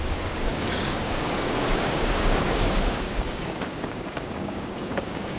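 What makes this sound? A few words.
ocean waves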